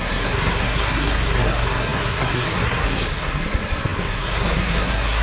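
Motorbike engine running steadily, with road noise.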